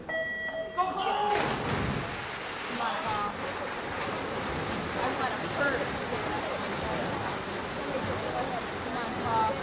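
A race start signal sounds as a steady tone for about a second. About one and a half seconds in, the swimmers dive off the blocks, and a crowd cheers and shouts over the splashing of racing swimmers.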